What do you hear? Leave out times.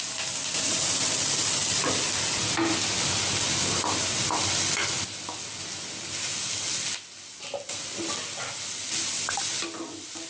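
Chopped carrot sizzling as it is stirred into onions frying in sesame oil, with the stirring utensil knocking against the pan now and then.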